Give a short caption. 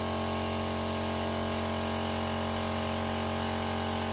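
Spray gun hissing steadily while spraying epoxy primer, over a steady machine hum.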